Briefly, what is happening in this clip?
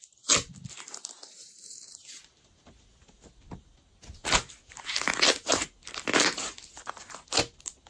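Glossy slime being kneaded, stretched and pressed by hand: irregular sticky crackles and small pops of trapped air.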